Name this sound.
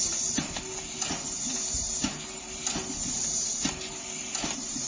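steam locomotive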